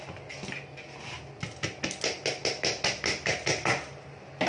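A spoon clicks rhythmically against the side of a mixing bowl while stirring thick chocolate cake batter, about five clicks a second for two seconds, then a single duller knock near the end.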